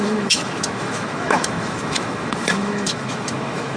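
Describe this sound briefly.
Tennis ball struck by a racket again and again on a hard court, with the ball bouncing.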